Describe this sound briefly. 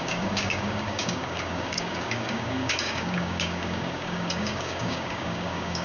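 Oil in a stovetop pot crackling as pastry cones deep-fry, with about fifteen sharp pops spaced irregularly, over a low hum.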